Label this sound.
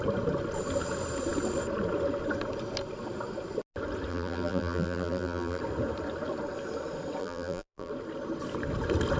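diver bubbles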